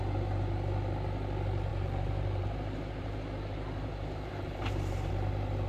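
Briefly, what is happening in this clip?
JCB backhoe loader's diesel engine running steadily under load with a low drone, easing off briefly a couple of times.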